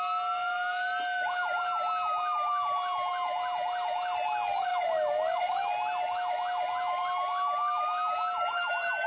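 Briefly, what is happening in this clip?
Several sirens sound together.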